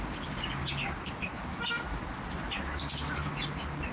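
Small birds chirping now and then, short high calls scattered over a steady low background hum.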